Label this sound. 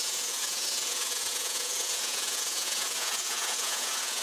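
stick blender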